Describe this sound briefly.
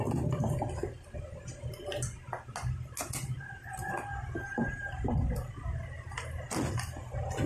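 Hands handling the plastic parts of a cordless pressure washer: irregular clicks, knocks and rustles as the coiled hose, the spray-gun body and the 20 V battery pack are picked up and turned over.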